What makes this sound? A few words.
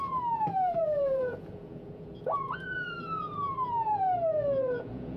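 siren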